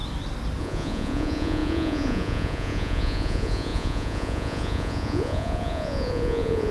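A cat's long, drawn-out threat yowls in a standoff over food: one rising and falling about a second in, then a longer one from about five seconds in that climbs high and slides slowly down.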